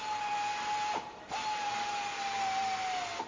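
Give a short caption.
Air drill drilling out aircraft rivets.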